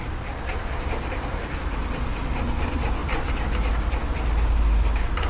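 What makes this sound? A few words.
soldering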